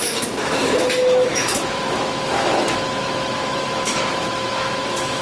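Workshop machine noise: a steady hum with a faint whine, and scattered sharp clicks and knocks of metal parts being handled.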